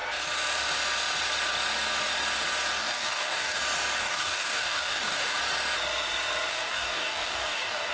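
Small lathe finishing coming up to speed, then running steadily with a wooden handle spinning in its chuck while sandpaper and then an abrasive pad are held against it: a continuous rough sanding hiss over the motor's whine. The sound changes abruptly about six and again about seven and a half seconds in.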